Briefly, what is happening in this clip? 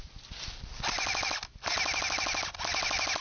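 Automatic electric airsoft rifle firing full-auto in five bursts of rapid, evenly spaced shots.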